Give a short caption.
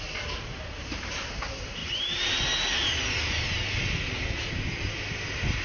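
Electric hand drill boring into a hardwood chair frame.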